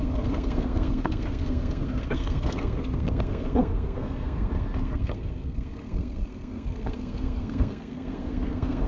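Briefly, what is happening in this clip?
Mountain bike riding down dirt forest singletrack: tyres rolling over dirt and roots, with wind and rumble on the handlebar-mounted camera's microphone. A steady hum runs through most of it, easing off briefly a few times.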